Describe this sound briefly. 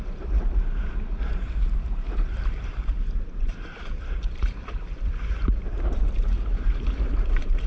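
Wind buffeting the microphone over water lapping against a stand-up paddleboard on open sea.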